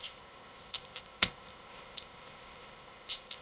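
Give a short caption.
Plastic building bricks clicking as they are snapped and pressed together by hand, in irregular sharp clicks.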